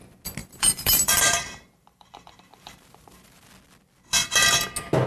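A metal measuring spoon clinking against a stainless steel mixing bowl in two short bursts, about a second in and again about four and a half seconds in, with the bowl ringing briefly after each, as cinnamon is spooned in.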